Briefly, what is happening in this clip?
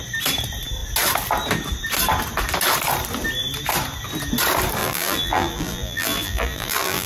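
Cement render being worked onto a block wall with a steel trowel and hawk.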